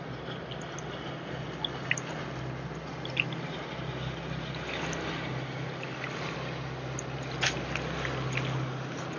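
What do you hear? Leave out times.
Seawater sloshing and lapping against the rocks of a jetty, over a steady low hum, with scattered light ticks.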